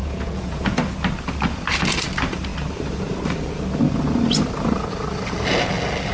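Treadmill motor and belt running with a steady low hum, with scattered clicks and knocks from the walking cat on the moving belt, and a short high squeak about four seconds in.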